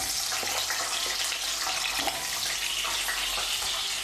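Raw potato wedges dropped into hot mustard oil in a kadai, starting at once to sizzle loudly and steadily as they fry.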